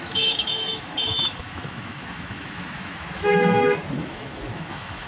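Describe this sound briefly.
Steady road-traffic noise with vehicle horns honking now and then: a few faint toots.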